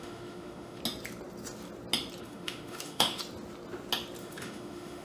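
Metal forks clinking and scraping against ceramic dinner plates of pasta: about six short, sharp taps spread over a few seconds, over a faint steady hum.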